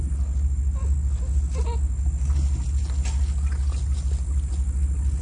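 A litter of American bully puppies eating together from one dish, with many small chewing and lapping clicks over a steady low rumble.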